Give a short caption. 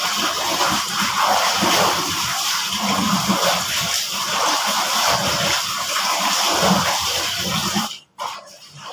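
Clothes being hand-washed in a plastic basin: wet garments lifted, dunked and scrubbed, with water splashing and streaming back into the basin in a continuous wash of sound.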